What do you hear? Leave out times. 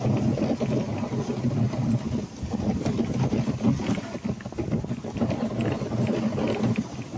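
Wooden dog sled running over a snowy trail behind a team of Alaskan huskies.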